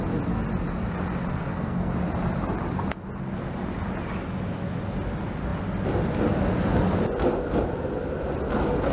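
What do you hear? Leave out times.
Street traffic on a wet road: a TTC CLRV streetcar running and turning through the intersection on its rails, cars passing on the wet pavement, and wind on the microphone.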